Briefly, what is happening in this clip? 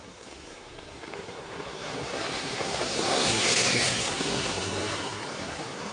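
Steady wind and road noise from riding a bicycle through city traffic, with a motor vehicle passing close by.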